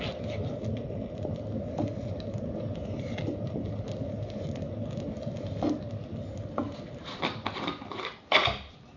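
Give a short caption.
Butter and starchy pasta water bubbling in a stainless steel pot while a wooden spatula stirs it, with many small clicks and splashes.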